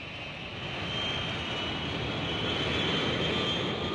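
Jet airliner flying past: a rushing rumble with a high whine that rises a little, swelling to a peak about two and a half seconds in and then fading.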